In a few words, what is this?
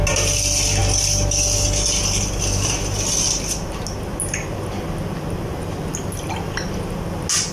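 spoon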